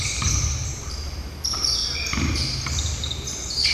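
A basketball bouncing on a hardwood gym floor in dull repeated thuds, with sneakers squeaking sharply as players run and cut, in a large echoing gymnasium.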